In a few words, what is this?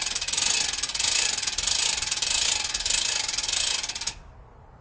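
ratchet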